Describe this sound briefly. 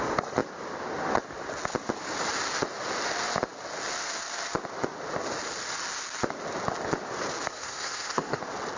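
Fireworks display: a rapid, irregular string of sharp bangs from bursting shells over a continuous crackling hiss.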